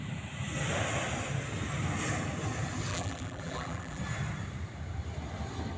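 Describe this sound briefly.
Boeing 737-800's twin CFM56-7B turbofan engines at takeoff thrust during the takeoff roll.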